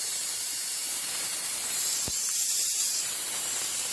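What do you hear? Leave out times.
A steady hiss.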